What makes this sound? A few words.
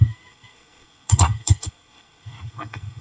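computer mouse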